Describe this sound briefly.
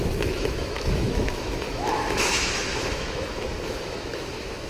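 Inline skate wheels rolling on a plastic sport-court floor, a steady rumble under the whole stretch.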